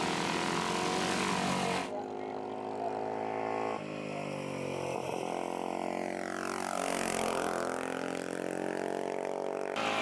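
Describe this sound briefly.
Racing motorcycle engines running at high revs, their pitch climbing and falling as the bikes accelerate, change gear and pass. The sound changes abruptly a few times, like splices in an old film soundtrack.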